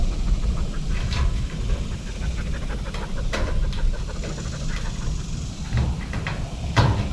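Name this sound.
wind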